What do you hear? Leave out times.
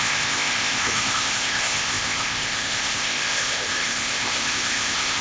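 Sawmill band saw running and cutting a slab off a log: a loud, steady rushing noise of the blade through the wood, without a break.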